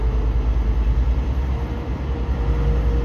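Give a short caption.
TEP70BS diesel locomotive pulling a passenger train away and drawing closer: a deep engine drone that grows steadily louder.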